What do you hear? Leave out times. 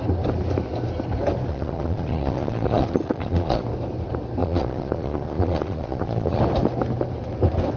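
Alpine coaster sled running fast along its tubular steel rails: a steady low rumble from the wheels with frequent rattles and clicks, mixed with wind on the microphone.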